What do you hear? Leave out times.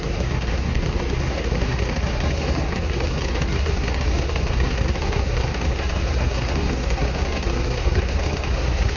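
Walk-behind snowblower's small gasoline engine running steadily at a constant speed.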